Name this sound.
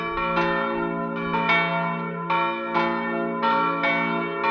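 church bell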